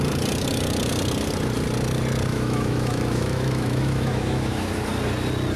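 ATV engines running steadily under throttle as the quads push through deep muddy creek water, with water splashing around the wheels.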